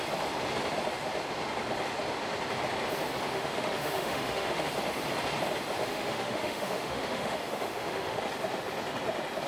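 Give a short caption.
Long container freight train running through at speed, its wheels rolling and clattering steadily over the rails.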